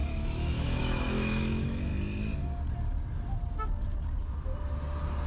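Car driving slowly, heard from inside the cabin: a steady low engine and road rumble, with the engine note swelling for a couple of seconds about half a second in.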